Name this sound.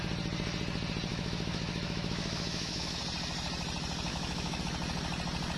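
circular saw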